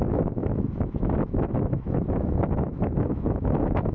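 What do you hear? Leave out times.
Wind buffeting a phone's microphone: a loud, gusty rumble that swells and dips throughout.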